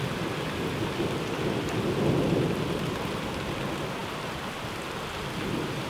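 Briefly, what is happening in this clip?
Heavy rain falling steadily with rolling thunder. The rumbles swell and fade several times.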